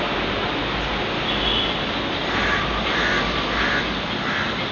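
A bird calling about four times in quick succession, starting about halfway through, over a steady background hiss.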